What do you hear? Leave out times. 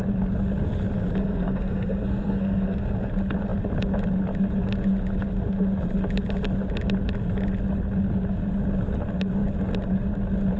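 Bicycle tyres rolling over a gravel track with wind buffeting the microphone: a steady low rumble and hum, with scattered small ticks of loose stones.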